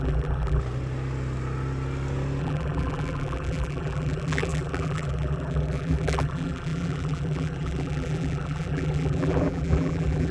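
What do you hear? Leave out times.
Loncin XWolf 300 ATV engine running at a steady pitch.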